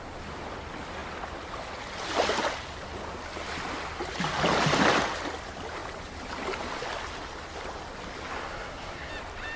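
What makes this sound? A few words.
ocean waves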